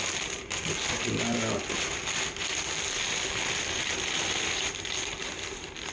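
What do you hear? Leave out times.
Wallet's wrap packaging being pulled open and unwrapped by hand: continuous irregular crinkling and rustling.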